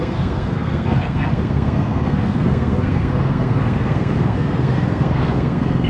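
A steady low rumble, with people's voices talking indistinctly over it.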